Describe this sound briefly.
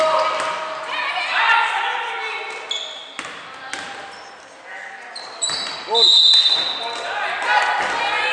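Basketball game on a hardwood gym floor: the ball bouncing and sneakers squeaking.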